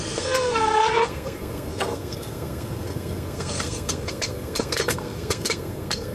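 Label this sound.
turkey call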